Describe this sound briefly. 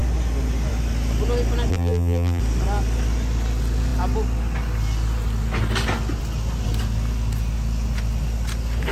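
Diesel engine of a Foton crawler excavator running with a steady low drone.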